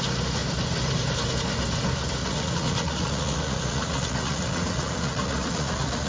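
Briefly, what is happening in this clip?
Case IH 1640 Axial-Flow combine running steadily while harvesting soybeans, a constant low engine hum growing a little louder as it draws near.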